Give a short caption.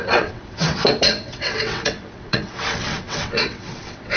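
An old immersion heater element being twisted and worked out of a hot water cylinder's threaded opening by hand: irregular scraping and rasping as the limescale-crusted element rubs against the hole, with a few sharp clicks. The chalky deposits make it a tight, difficult fit coming out.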